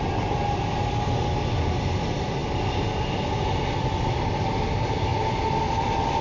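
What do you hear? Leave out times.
Queensland Rail electric multiple unit running along the line, heard inside the passenger car.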